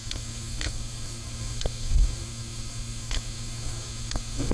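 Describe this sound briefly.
Computer mouse clicking, about five single sharp clicks spaced unevenly, over a steady microphone hiss.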